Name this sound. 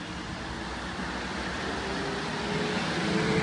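traffic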